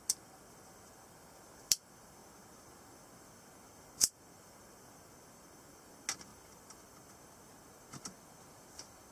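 Semiautomatic (spring-assisted) one-hand folding knife clicking as the blade snaps open and locks: three loud, sharp metallic clicks a couple of seconds apart, then several lighter clicks and taps in the last few seconds.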